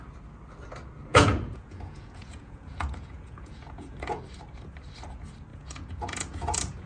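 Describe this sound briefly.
Handling noise of a heavy power input cable being pushed up through a cable gland into a metal junction box: rubbing with scattered knocks and clicks.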